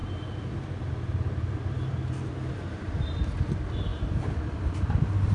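A motor engine running nearby, a steady low drone of traffic or machinery that grows a little louder toward the end, with a few short high chirps over it.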